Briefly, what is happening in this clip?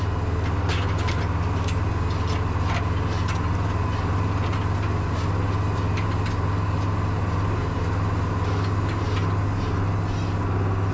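Diesel engine of corn-chopping farm machinery running steadily under load.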